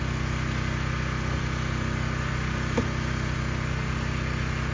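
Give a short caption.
A pressure washer's small engine runs steadily.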